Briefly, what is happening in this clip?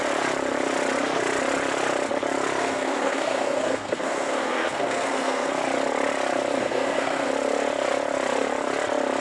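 Suzuki DR-Z400's single-cylinder four-stroke engine pulling the bike up a steep, rocky dirt climb.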